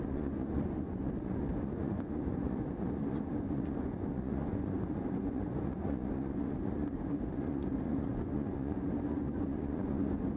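Airbus A319 cabin noise on approach: the steady drone of the jet engines and airflow heard from a window seat over the wing, with a low hum that holds steady throughout.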